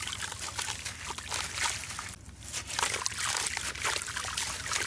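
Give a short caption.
Hands crumbling a soaked sand-and-cement (sandment) block in a tub of muddy water: gritty crumbling and crackling with water sloshing and trickling off the hands.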